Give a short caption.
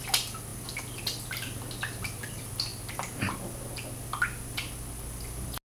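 A kitten pawing at the water in an open glass aquarium: a string of small, irregular splashes and drips over a faint steady hum.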